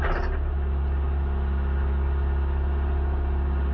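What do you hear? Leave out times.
Renault Clio Rally4's engine idling steadily, heard from inside the cabin while the car stands still.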